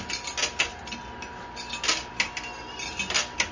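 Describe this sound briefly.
Coins in a coin pusher arcade machine: quarters clinking and dropping against the metal playfield and the coin pile in scattered bursts.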